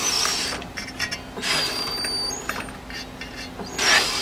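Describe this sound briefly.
2-inch quadruplex videotape being wound by hand onto an aluminium reel.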